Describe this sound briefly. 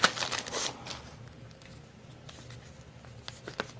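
Paper rustling and crinkling as an instruction leaflet is handled and leafed through.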